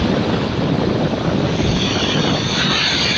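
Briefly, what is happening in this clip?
Black Sea surf breaking on a shingle beach: a steady rush of waves.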